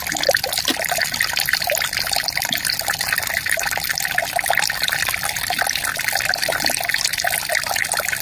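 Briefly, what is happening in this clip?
Small stream of water trickling steadily.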